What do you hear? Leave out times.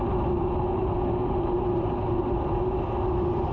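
Steady rumble of wind and road noise from a bicycle ridden at speed on a multi-lane road, with car traffic passing alongside. A steady low hum runs through it.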